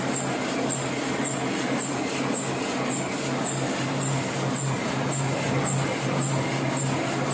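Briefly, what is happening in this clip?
Offset printing press running steadily.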